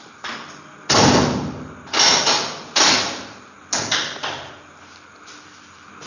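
Four loud thumps, echoing in a stone stairwell, starting about half a second in and coming roughly a second apart, the first the loudest and the last much softer.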